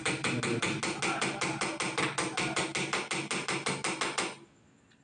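Electric drill boring into a hard concrete wall: a rapid, even knocking of about seven strokes a second for nearly five seconds, then a short second burst near the end.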